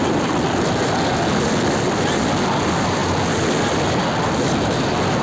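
Loud, steady wind rush on the phone's microphone while riding on a moving motorbike, with the bike running beneath it.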